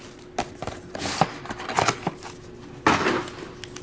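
Plastic shrink wrap crinkling as it is stripped off a trading-card box, with the box and foil packs handled, in irregular rustling bursts.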